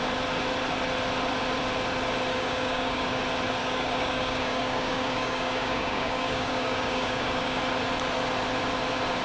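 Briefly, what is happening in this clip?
A steady background hum and hiss, with a few faint, short ticks scattered through it as small flush cutters snip the inductors' leads free of their paper tape.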